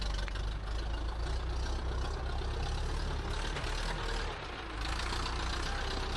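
Farm tractor engine running loud and low, with a short dip in level a little over two-thirds of the way through.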